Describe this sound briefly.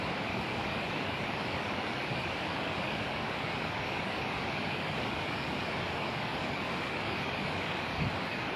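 Glacial lake outburst flood: a torrent of muddy, debris-laden meltwater rushing down a gorge in a steady, loud rush.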